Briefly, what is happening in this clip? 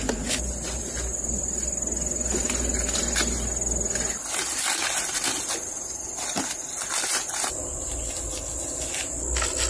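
Dry corn stalks and leaves rustling and snapping as ears of corn are picked by hand and the picker moves through the stalks, with a few sharp cracks. A steady high insect chirring runs underneath.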